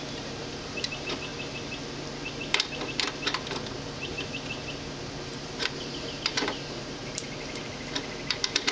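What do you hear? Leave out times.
A small bird chirping in quick runs of high notes again and again, over a steady low hum.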